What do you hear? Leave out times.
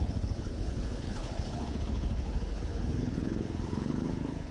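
Street traffic: motor vehicles running past.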